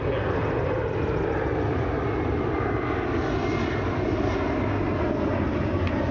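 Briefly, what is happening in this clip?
An aircraft flying overhead.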